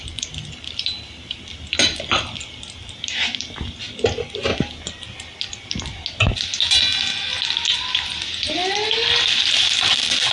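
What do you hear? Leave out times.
Sliced garlic frying in hot oil for a tadka, sizzling and crackling as it is stirred with a metal spoon.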